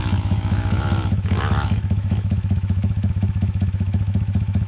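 Four-stroke pit bike engine idling close by, an even low thudding beat. Over the first two seconds a higher, wavering engine note rises and falls as a dirt bike climbs the hill at a distance.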